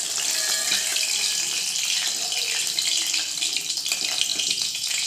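Hot oil sizzling in a kadhai around a frying chicken drumstick: a steady, high hiss.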